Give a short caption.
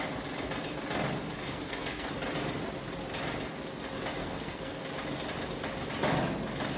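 PET film grinder (plastic granulator) running with a steady hum while PET film is cut by its rotor knives, giving irregular louder bursts of cutting noise.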